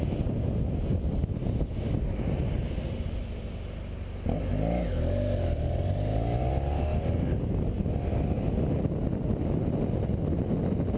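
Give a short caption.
Motorcycle riding, with its engine running under a steady rush of wind on the on-board microphone.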